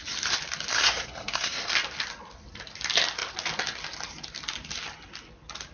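Wrapper of a hockey card pack being torn open and crinkled by hand: a string of crackling rustles that thins out toward the end.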